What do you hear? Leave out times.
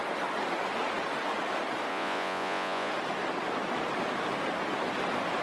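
Shallow river rapids rushing over rocks: a steady, loud roar of white water.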